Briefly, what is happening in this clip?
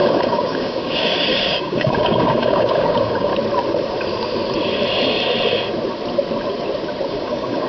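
Scuba regulator breathing heard underwater.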